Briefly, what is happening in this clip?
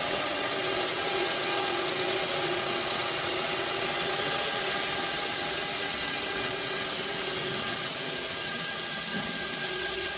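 CNC router's high-speed spindle running steadily with a high hiss and whine while a fine engraving bit carves a relief pattern into a wood panel. A lower tone wavers up and down as the cutter moves through the pattern.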